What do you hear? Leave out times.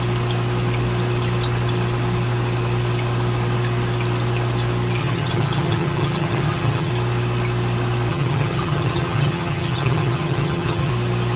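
Aquarium filter running: a steady trickle and splash of water over a constant low electrical hum from the pump, with two small ticks.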